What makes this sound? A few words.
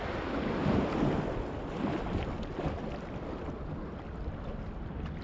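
creek water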